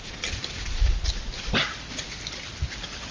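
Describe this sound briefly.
Wild boar moving through dry leaf litter, heard through a trail camera's microphone: scattered rustles, cracks and a few soft low thuds.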